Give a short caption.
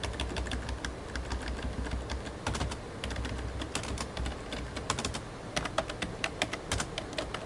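Typing on a computer keyboard.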